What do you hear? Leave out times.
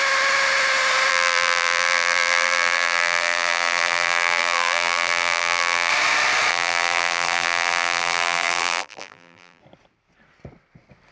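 DeWalt cordless battery chainsaw cutting through a bush honeysuckle stump near the ground.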